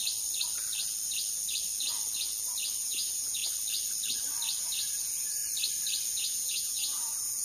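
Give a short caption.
Insect chorus.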